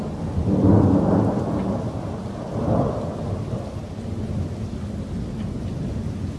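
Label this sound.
thunder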